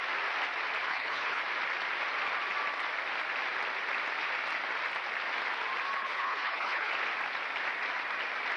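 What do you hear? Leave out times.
A large audience applauding steadily, heard on an old VHS camcorder recording.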